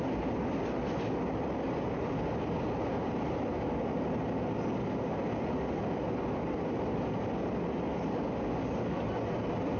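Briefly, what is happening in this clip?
On-board running noise of a Kobe Electric Railway Arima Line electric train climbing a steep mountain grade: traction motors working under load and wheels running on the rails, a steady, loud, even noise.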